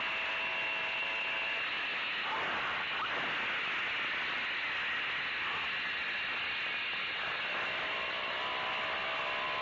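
Zündapp M50 Bergsteiger moped's small two-stroke single-cylinder engine running on the move, under a loud rushing noise. Its note fades in the middle and then climbs steadily over the last few seconds as it accelerates.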